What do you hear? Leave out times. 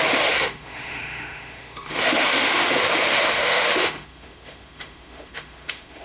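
A person slurping ramen noodles: two long, loud slurps.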